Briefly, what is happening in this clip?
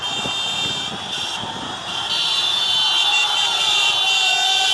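Busy city road traffic heard from a moving vehicle: motorcycle engines and the noise of passing traffic.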